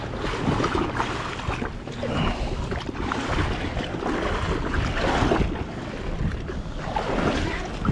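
Wind buffeting the microphone over the rush of ocean water and surf, swelling and easing every few seconds.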